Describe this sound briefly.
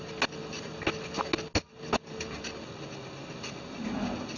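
Scattered sharp clicks and knocks of small metal parts, bolts and hand tools being handled and tapped while forcing a tight-fitting bolt into a carbon-fibre drone frame.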